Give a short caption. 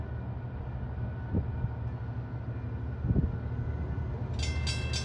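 Train horn blowing in separate blasts.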